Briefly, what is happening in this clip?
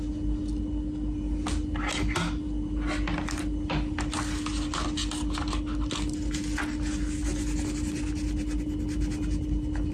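Wax crayon rubbing and scratching across a colouring-book page.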